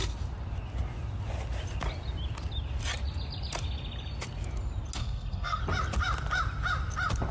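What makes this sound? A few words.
spade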